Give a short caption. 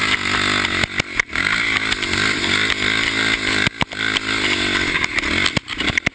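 Off-road vehicle engine revving up and down repeatedly as it is ridden over sandy quarry tracks.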